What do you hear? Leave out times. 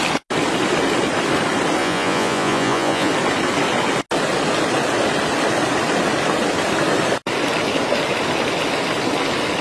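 Steady rushing of running water, like a stream, broken by six short dropouts.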